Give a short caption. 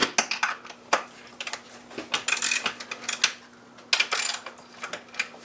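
Ratchet wrench with a 10 mm socket clicking as fuel rail bolts are loosened: a run of sharp metallic clicks and clinks.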